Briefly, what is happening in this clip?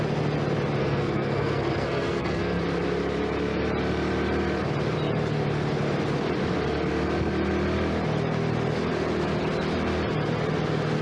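Yamaha 115 cc single-cylinder four-stroke scooter engine running while riding, its pitch stepping up and down with the throttle, over the hiss of tyres on a wet road.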